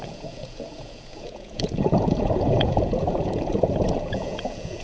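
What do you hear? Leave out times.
A scuba diver breathing through a regulator, heard from the diver's own camera underwater.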